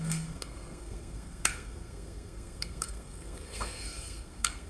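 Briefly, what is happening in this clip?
Caulking gun being pumped to lay fire-stopping mastic around a pipe: scattered sharp clicks of the trigger and plunger rod, some in quick runs of several.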